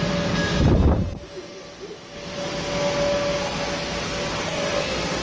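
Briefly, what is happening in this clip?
Steady hum and rush of electric air blowers keeping the bounce houses inflated.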